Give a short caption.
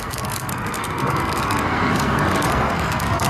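Small paper packet being handled and folded in the fingers, crackling with many quick small clicks over a steady background hiss.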